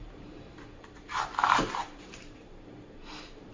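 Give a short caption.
Chef's knife cutting through a crisp red bell pepper on a wooden cutting board.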